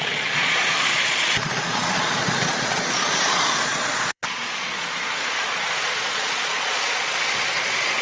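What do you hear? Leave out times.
Mehano TGV Duplex model train running on its track: the steady whir of its small electric motor mixed with the wheels rolling over the rails.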